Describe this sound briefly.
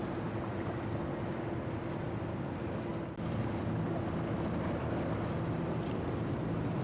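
Wind buffeting the microphone over open water and waves.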